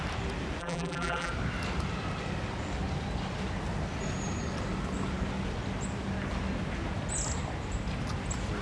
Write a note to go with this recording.
bird life in an old pine tree, Schonbrunn park